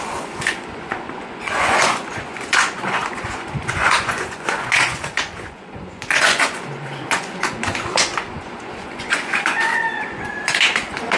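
Scissors snipping and hands working a flattened cardboard box with packing tape on it: irregular crackles, scrapes and short rips, with sharp clicks scattered throughout.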